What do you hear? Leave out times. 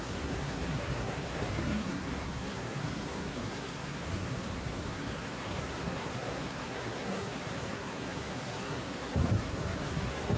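Rain falling steadily on a windowsill: an even, continuous hiss of drops.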